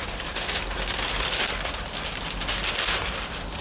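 Rustling and crinkling of thin plastic window tint film being lifted and rolled back off a wet car door window, with a couple of short hissy rustles partway through.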